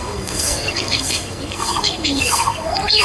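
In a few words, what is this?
bird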